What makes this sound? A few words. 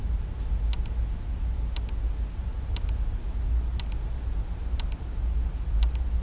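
ticking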